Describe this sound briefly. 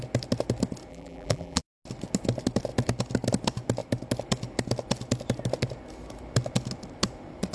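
Typing on a keyboard: rapid key clicks in irregular bursts, with short pauses between them.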